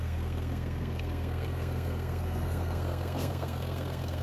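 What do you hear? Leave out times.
Diesel engine of heavy earthmoving machinery running at low speed, a deep steady drone.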